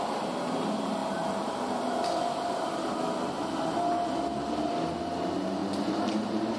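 DART electric commuter train moving past along the platform under the station roof, with a steady hum and a motor whine that rises in pitch from about halfway through as it gathers speed, over the general noise of the station.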